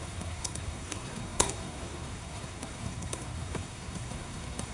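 Computer keyboard typing: scattered key clicks, one of them much louder about a second in, over a faint low hum.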